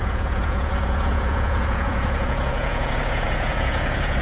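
An engine running with a steady low rumble that does not change.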